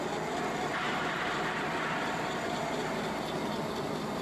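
Engine lathe running, spinning a long steel motor-rotor shaft in its chuck: a steady mechanical hum and hiss that gets a little brighter about a second in.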